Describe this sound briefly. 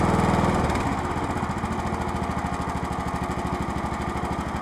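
A small engine drives the hydraulic pump of a homemade log splitter. It runs steadily, its note wavering briefly a few times as logs are split.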